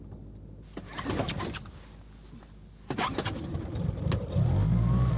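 Tohatsu outboard motor being pull-started: two hard pulls of the starter cord, then the motor catches about four seconds in and runs briefly, its pitch rising and falling.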